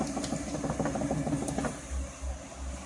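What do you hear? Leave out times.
CAT crawler excavator's diesel engine running steadily.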